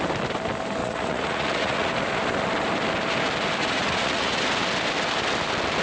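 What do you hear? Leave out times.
Helicopter turbine engine and rotor heard on board during lift-off.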